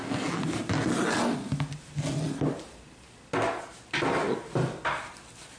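Two large Good Guy dolls being handled and moved into place: their cloth clothes rustle and there are a few sharp knocks and bumps, two of them in the second half.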